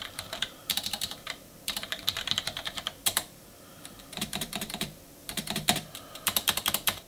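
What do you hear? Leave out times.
Typing on a SteelSeries Apex M800 mechanical keyboard with low-profile QS1 switches: quick runs of key clicks broken by short pauses, with a hefty clonk from the large space bar each time it is pressed.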